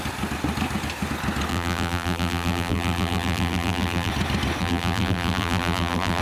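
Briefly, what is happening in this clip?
2006 Suzuki Boulevard C90T's 1500 cc V-twin engine running at low speed, with an even, pulsing beat. It grows louder as the bike rolls up close and slows to a stop.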